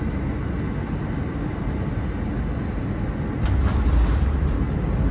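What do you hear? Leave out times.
Inside the cabin of a British Airways Airbus A320 rolling on the ground, a steady low rumble of engines and wheels.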